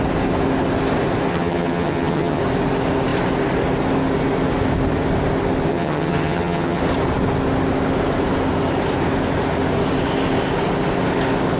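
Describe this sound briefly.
Boeing 767-300 freighter's jet engines on final approach: a steady rumble with a low drone.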